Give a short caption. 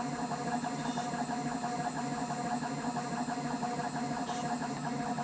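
Bench milling machine running.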